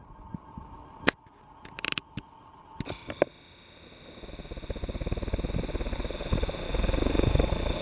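CH-47 Chinook tandem-rotor helicopter, faint at first, then its low rotor beat and a thin steady turbine whine grow louder from about halfway through as it comes closer. A few sharp clicks come in the quieter first half.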